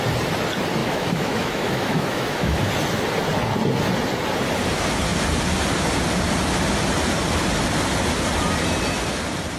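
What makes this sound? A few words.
floodwater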